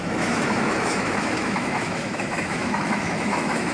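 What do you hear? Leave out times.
Train horn sounding one long blast and several shorter ones as a passenger train nears a level crossing, a warning to road users.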